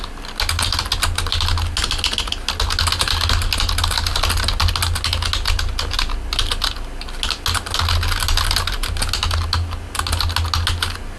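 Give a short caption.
Typing on a computer keyboard in quick runs of key clicks with short pauses.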